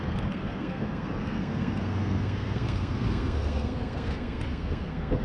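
Steady road traffic noise, with a deeper rumble that grows louder from about two to four and a half seconds in, and wind on the microphone.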